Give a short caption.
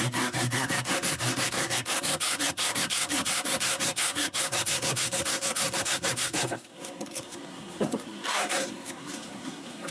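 A saw cutting through a green tree branch held in a vise, with fast, even strokes in two long runs separated by a short pause. A few sharp knocks come between and after the runs.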